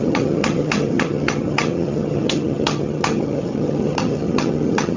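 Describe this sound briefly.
Hand hammer striking a white-hot mild steel axe body on an anvil at welding heat: light, quick blows forge-welding the wrapped eye.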